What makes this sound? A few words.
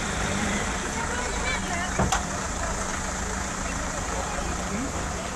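car horn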